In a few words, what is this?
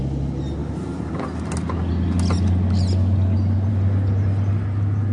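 car engine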